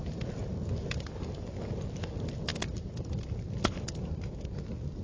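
Fire crackling: a steady low rumble of flames with scattered sharp pops, the loudest about three and a half seconds in.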